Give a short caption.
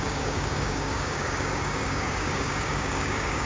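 Trailer-mounted diesel engine-driven flood pumps running together, a loud, steady engine drone as they pump floodwater.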